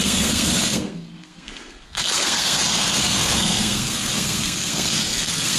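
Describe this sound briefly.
Blue painter's tape being peeled off a painted aluminium boat hull: a run of tearing strips and crinkling as the used tape is scrunched up in the hand.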